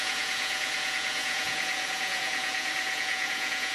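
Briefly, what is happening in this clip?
Custom-built band sawmill running steadily while its blade saws through a large block of timber: a constant machine drone with a steady high whine.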